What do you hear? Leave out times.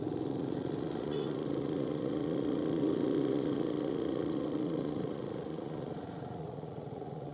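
Small motorcycle engine running at low speed, its note rising and falling several times as the throttle is eased on and off.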